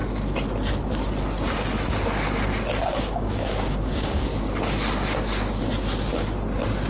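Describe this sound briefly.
Close eating sounds: crunchy bites and chewing of raw young eggplant and other fresh vegetables, with light clicks of spoons on plates.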